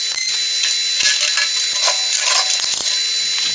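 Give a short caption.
Pulse MIG welder tacking steel gussets to a base plate: a handful of short crackling, buzzing bursts of arc, mixed with sharp clinks of steel parts being set down on the steel welding table.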